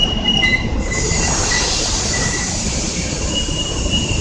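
Kintetsu limited express train rolling along the platform, its wheels squealing on the rails in thin high tones that come and go. A strong steady hiss sets in about a second in.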